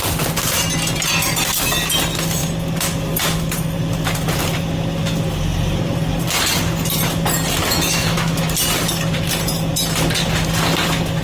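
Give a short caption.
Kubota SVL65-2 compact track loader's diesel engine running steadily while its grapple bucket works inside a wooden garage, with occasional sharp cracks and knocks.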